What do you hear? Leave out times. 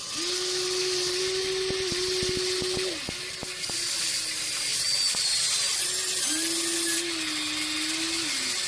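Electric motors and gearboxes of a Huina RC excavator whining as the boom, arm and bucket move, the whine starting and stopping and stepping up and down in pitch with each movement, with a high hiss switching on and off alongside.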